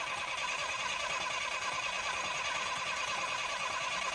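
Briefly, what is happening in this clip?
Perkins 4.108 four-cylinder diesel turned over by its electric starter in a fast, even cranking rhythm without firing. It is being cranked cold to build oil pressure.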